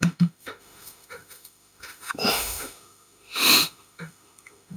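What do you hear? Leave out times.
A person's breaths and sniffs close to a microphone: several short, separate bursts with dead silence between them.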